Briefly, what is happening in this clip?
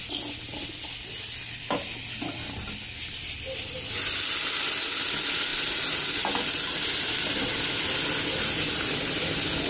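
Rice and diced carrots sizzling in a hot aluminium pot, stirred with a spoon that scrapes and knocks against the pot.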